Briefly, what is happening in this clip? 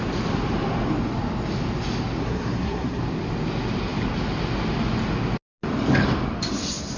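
Fiber laser cutting machine (3 kW) cutting 8 mm carbon steel.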